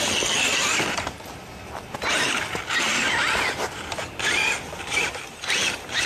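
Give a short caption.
Electric RC monster truck (Traxxas E-Maxx) driving through snow: its motor and gears whine in uneven bursts as the throttle is worked.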